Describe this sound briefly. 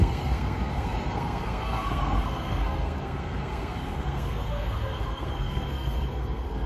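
Kinkisharyo P3010 light-rail train pulling into an elevated platform and slowing to a stop. A low rumble of wheels on rail swells as the cars come alongside, and a whine falls in pitch as the train slows.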